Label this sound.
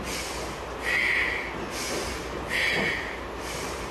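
breathing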